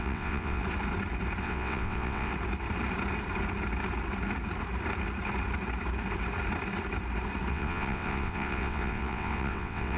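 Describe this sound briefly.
Onboard sound of a 360 sprint car's V8 engine running at a steady pitch and loudness while the car circles the dirt oval, heard from a camera mounted on the car.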